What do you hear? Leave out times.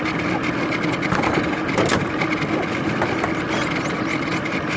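Small outboard motor idling steadily, with a few sharp knocks and bumps from handling in the boat.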